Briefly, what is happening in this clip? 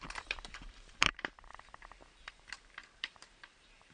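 Clatter of roller hockey play at close range.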